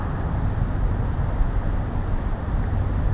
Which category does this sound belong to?
Soundscapes > Nature